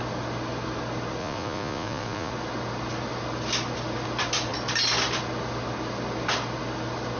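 Steady hum of workshop machines, with a few short, sharp crackling or clanking bursts between about four and six and a half seconds in, the loudest just after five seconds.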